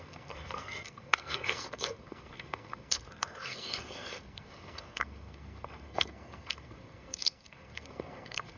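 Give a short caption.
Close-up eating sounds: a man chewing and smacking mouthfuls of steamed fish and noodles, with many short clicks and scrapes of a plastic spoon and chopsticks against the plate and a small cup.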